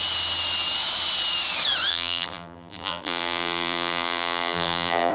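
Cordless drill driving self-drilling sheet-metal (Tek) screws into steel Z-channel: two runs of steady motor whine, each sagging in pitch near its end as the screw seats, with a short pause between.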